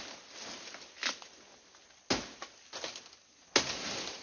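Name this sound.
impacts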